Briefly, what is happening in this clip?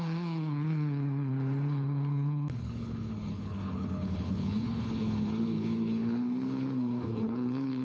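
Rally car engines at high revs on a dirt stage, accelerating hard out of a corner and past.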